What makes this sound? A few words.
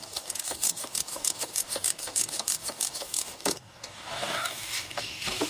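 dipstick tube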